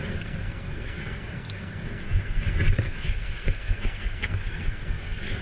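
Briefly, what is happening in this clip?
Wind on a bike-mounted GoPro Hero 3 microphone and the rumble and rattle of a bicycle riding along a canal towpath.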